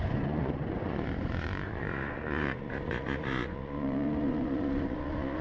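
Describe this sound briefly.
Dirt bike engine under hard riding, its pitch climbing and dropping again and again as the throttle opens and it shifts gears, over steady wind buffeting on the bike-mounted microphone.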